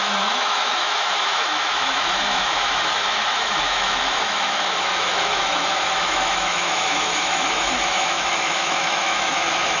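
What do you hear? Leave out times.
Handheld angle grinder with a thin cut-off wheel running and cutting through a steel motorcycle brake disc: a steady high motor whine over a grinding hiss.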